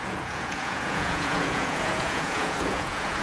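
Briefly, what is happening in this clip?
Traffic noise of a bike race passing on a wet road: a steady rush of tyres and passing vehicles.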